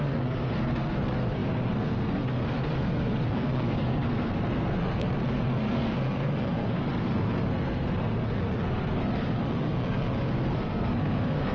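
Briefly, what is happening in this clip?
Choucas flying-wing light aircraft in flight, heard from the cockpit: a loud, unchanging engine drone with a low hum under a thick rush of airflow noise.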